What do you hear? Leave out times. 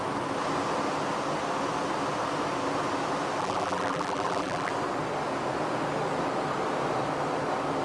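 Steady rushing of water pouring into a Panama Canal lock chamber as it floods, with a faint steady hum beneath it.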